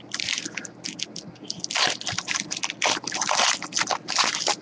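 Crinkling and crackling of a trading-card pack wrapper and cards being handled, in irregular bursts with louder rustles about two, three and four and a half seconds in.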